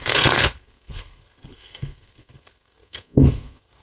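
A deck of tarot cards being shuffled by hand: a loud riffle of the cards about half a second in, quieter rustling, then a click and a second short shuffle near the end.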